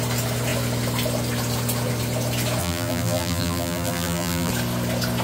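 Water running and trickling in an aquaponics system, steady and faint, over a steady low hum.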